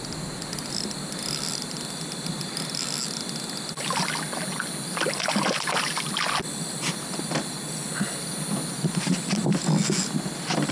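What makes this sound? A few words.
fish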